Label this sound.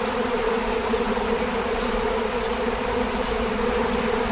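bee swarm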